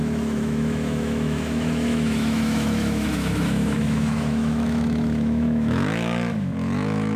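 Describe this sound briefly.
ATV engines running and revving as the quads churn through deep mud.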